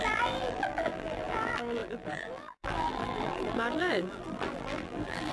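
Indistinct chatter of adults and children in a busy shop, cut off abruptly by a moment of silence about two and a half seconds in before the voices resume.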